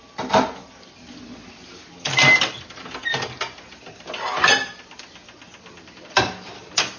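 Metal pots and a cooking spatula knocking and clanking on an electric stovetop: about six separate clanks, some ringing briefly.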